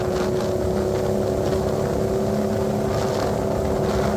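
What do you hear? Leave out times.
Hyosung GV650's V-twin engine running steadily under way through its new exhaust.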